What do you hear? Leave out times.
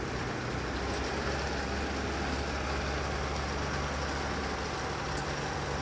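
Mercedes-Benz G 350 d's inline-six diesel engine running at low, steady revs while the SUV climbs a steep ramp under load.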